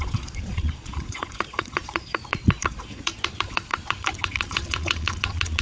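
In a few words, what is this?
wooden spoon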